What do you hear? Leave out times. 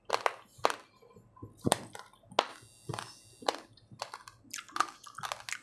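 A person chewing dry, uncooked white rice.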